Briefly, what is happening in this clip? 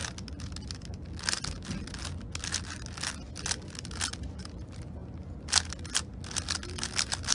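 A plastic 3x3 puzzle cube being turned rapidly by hand.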